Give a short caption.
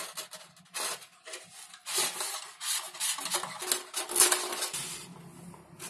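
Hand work on XPS foam board: irregular rubbing and scraping as the foam parts are handled and pressed.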